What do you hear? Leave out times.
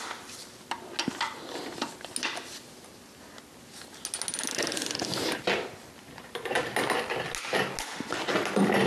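Torque wrench working on the crankshaft main bearing cap bolts, tightened to 70 N·m.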